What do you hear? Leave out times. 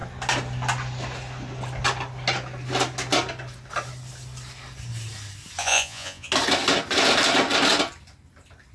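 Metal pots, dishes and cutlery clattering and scraping in repeated short bursts.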